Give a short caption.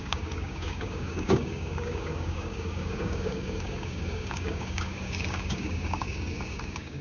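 Pickup truck engine running at low revs while towing a boat trailer, a steady low hum with scattered light rattles and clicks.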